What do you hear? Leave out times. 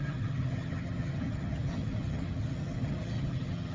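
CSX freight train's cars rolling past in a steady, heavy rumble, with a few sharp wheel clicks along the way.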